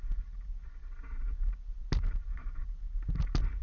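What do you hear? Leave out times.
Downhill mountain bike rolling slowly, heard from a camera mounted on the rider: a heavy low rumble of wind on the microphone, with scattered sharp knocks and clicks from the bike's chain and frame.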